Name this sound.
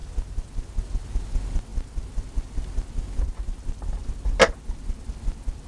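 rumble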